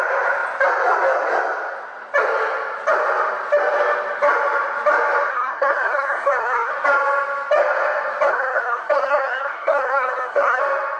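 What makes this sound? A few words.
dog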